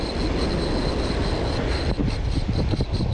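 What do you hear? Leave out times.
Strong wind buffeting the microphone as a dense, steady low rumble.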